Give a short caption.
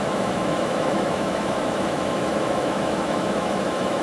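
Milling machine spindle running steadily with a drill bit in it, a constant hum with a faint high steady tone over it.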